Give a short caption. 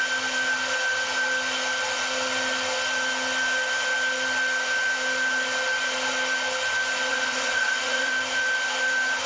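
Four high-speed spindles of a multi-head CNC wood router running together while carving wood, a steady high-pitched whine over the hiss of the bits cutting.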